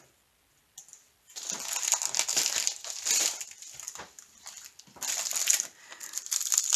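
Clear plastic packaging of a diamond painting kit crinkling as it is handled. It starts about a second in, after a near-silent moment, and breaks off briefly near the end.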